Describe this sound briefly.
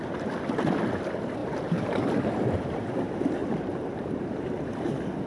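A fast river rushing and lapping over rocks, with splashes and sloshing as a green bamboo tube is dipped in and filled with water; a few short knocks and splashes stand out.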